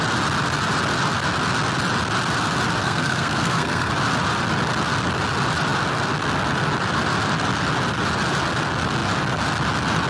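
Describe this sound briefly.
Hurricane storm noise of wind, driving rain and heavy surf picked up by an outdoor webcam's microphone. It is a steady, unbroken rush.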